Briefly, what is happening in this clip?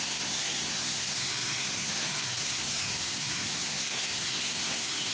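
Torrential rain hammering on a flooded street, with runoff pouring off a roof edge: a loud, steady, dense hiss.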